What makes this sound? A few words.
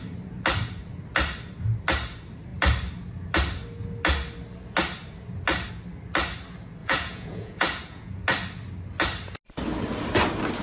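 metronome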